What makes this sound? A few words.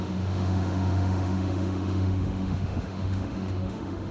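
bus engine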